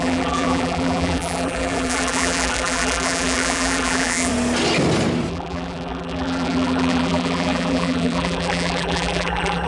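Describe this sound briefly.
Tractor engine running steadily.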